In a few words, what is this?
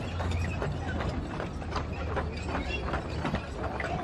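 horse hooves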